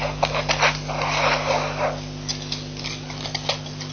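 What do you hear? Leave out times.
African elephant drinking at a waterhole: water splashing and gurgling around its trunk, in three louder bursts, over a steady low electrical hum.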